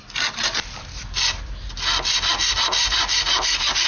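A knife blade scraping along a green bamboo tube in quick, even strokes, about five or six a second, with a short pause about one and a half seconds in.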